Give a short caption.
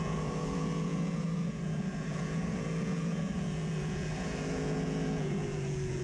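Yamaha sport motorcycle's engine running hard at steady high revs, heard from on board.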